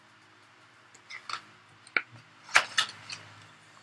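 Page of a picture book being turned: a few soft paper rustles and small taps, the sharpest a little after two seconds in and a cluster near three seconds.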